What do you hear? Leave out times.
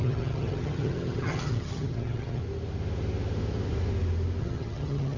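Interior of a moving city bus.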